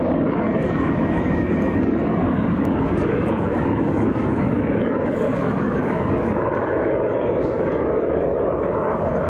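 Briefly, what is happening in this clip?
F-16 fighter jet's engine roaring continuously through a display manoeuvre.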